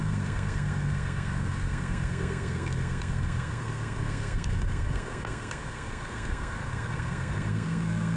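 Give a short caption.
Low, steady hum of an idling engine, with a few sharp clicks.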